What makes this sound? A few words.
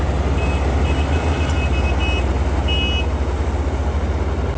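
bulldozer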